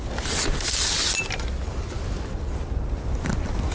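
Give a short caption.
Fiskars bypass pole pruner at work in the crown of a cherry tree: a few short, sharp snaps and rustles as the head closes on shoots and brushes through twigs, over a steady low rumble.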